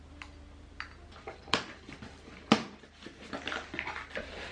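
Hard clear plastic pieces knocking against each other in scattered clacks, the two sharpest about one and a half and two and a half seconds in. Near the end comes the rustle and scrape of a cardboard shipping box being opened.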